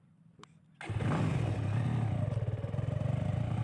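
Motorcycle engine running steadily as it rides along, under a rushing noise. It cuts in suddenly about a second in, after a faint low hum.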